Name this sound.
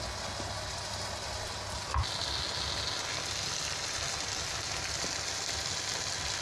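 frying pan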